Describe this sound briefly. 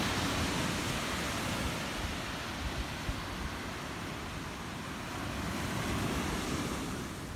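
Surf breaking steadily on a sandy beach, with wind gusting on the microphone.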